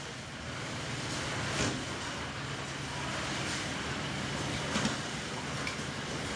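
Sugar-bagging machinery running with a steady hum, with about four sharp clacks spread through.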